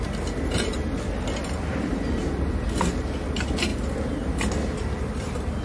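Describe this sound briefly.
Scattered light clicks and knocks of beehive equipment being handled, over a steady low rumble.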